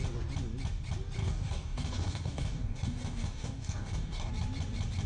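Airsoft guns firing in a firefight: a rapid, uneven string of sharp cracks and clicks over a low rumble.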